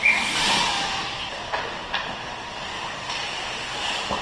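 Ice hockey skates hissing as they scrape and carve across the ice, loudest about a quarter second in, with a few sharp clacks of sticks and puck.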